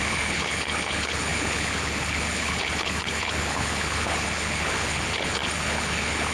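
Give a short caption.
Lowland rainforest ambience: a steady high insect drone.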